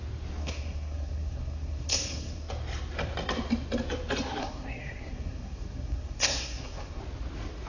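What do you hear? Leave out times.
Large plastic oil jug being opened and handled: a handful of sharp plastic clicks and knocks.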